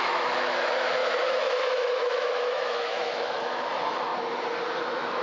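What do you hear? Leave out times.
Train running past close by.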